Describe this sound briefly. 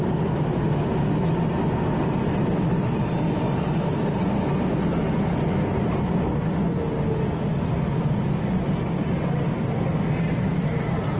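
Articulated tram rolling slowly past close by: a steady rumble of steel wheels on rails.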